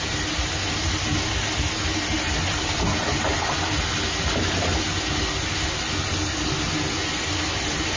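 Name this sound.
water tap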